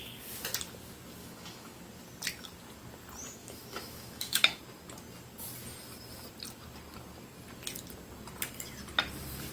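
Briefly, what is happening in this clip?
Fork and knife clinking and scraping against a plate in sharp, irregular clicks, with chewing between them.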